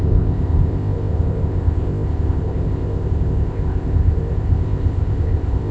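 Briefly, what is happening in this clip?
Steady low rumble of wheels on rail heard inside a moving Amtrak Texas Eagle passenger car.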